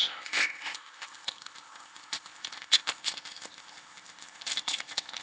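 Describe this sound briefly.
Irregular small clicks and light rattles of hard plastic toy-car parts and a small circuit board with its wires being handled.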